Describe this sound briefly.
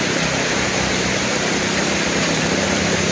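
Steady rushing of a large river.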